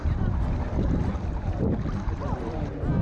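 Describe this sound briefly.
Wind buffeting the action camera's microphone over water sloshing as people wade into a warm outdoor pool, with faint voices of other bathers.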